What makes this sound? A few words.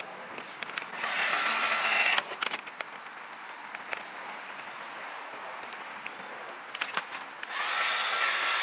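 heat gun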